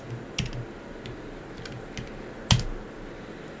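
A few separate computer keyboard key presses over faint room hum, with one sharper keystroke a little under three seconds in, as a command is entered in a terminal.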